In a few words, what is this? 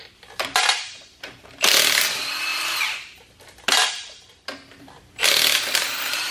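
impact wrench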